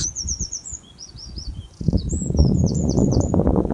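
Small birds chirping: many short, high, quickly sliding notes through the first three seconds or so. About two seconds in, a loud rough rustling noise starts and covers the low end.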